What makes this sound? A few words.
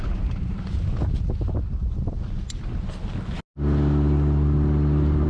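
outboard motor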